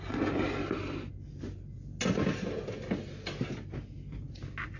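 Serving platter being lifted and set down on the countertop: a handful of knocks and clinks of dishware, the loudest cluster about two seconds in.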